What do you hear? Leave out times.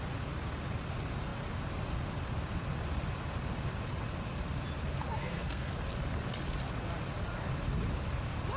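Steady outdoor background noise dominated by a low rumble.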